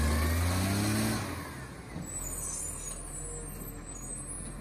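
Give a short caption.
Diesel engine of a Superior Pak side-loader garbage truck running steadily.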